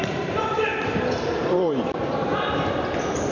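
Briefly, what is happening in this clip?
Futsal ball kicked and bouncing on a wooden hall floor, among players' shouts that echo in a large sports hall.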